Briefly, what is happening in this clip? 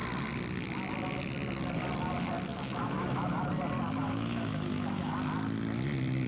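Motocross dirt bike engines racing around a dirt track, their pitch rising and falling as the riders work the throttle through the corners and jumps.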